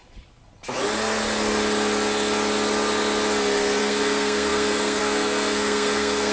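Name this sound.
pressure washer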